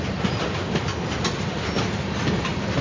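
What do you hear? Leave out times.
Mixed freight cars (gondolas, tank cars, covered hoppers) rolling steadily past close by: a continuous rumble of wheels on rail with irregular clicks over rail joints and occasional short, high-pitched wheel squeals.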